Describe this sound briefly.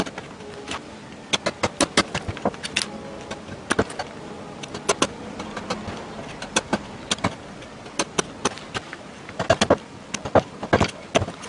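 A wide #2 wood-carving gouge (28 mm) cutting chips from a hardwood relief panel.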